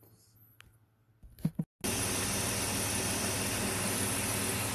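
BMW Z3 engine idling steadily, freshly fitted with a new oil filter housing gasket and running fine. It cuts in suddenly about two seconds in, after a moment of faint clicks.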